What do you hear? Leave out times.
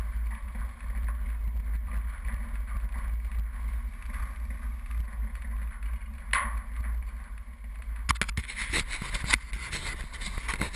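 Steady deep rumble of a 4x4 driving down a rough dirt track, picked up by a camera mounted on its bonnet.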